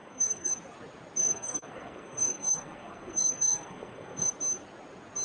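Mobile phone's outgoing-call tone while a call is being placed: a high-pitched double beep repeating about once a second.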